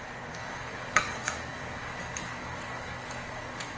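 Metal spoon and fork clicking against a plate: a few sharp, irregular clicks, the loudest a little after a second in, followed quickly by a second one.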